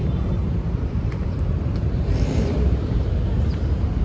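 Steady low rumble of street traffic, with a short hiss about two and a half seconds in.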